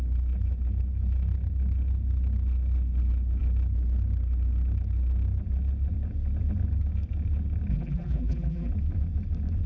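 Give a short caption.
Snowmobile running at a steady cruising speed, heard from on board: a loud, unbroken low rumble of engine and track.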